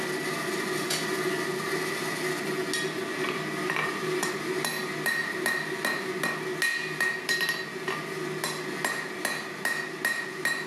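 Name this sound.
hammer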